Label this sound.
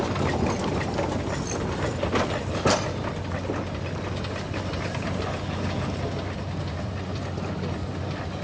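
steam locomotive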